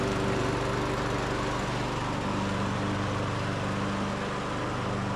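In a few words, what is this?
lawn mower engine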